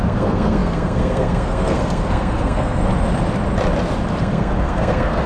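City street background: a steady low rumble of road traffic, with a few faint short higher sounds over it.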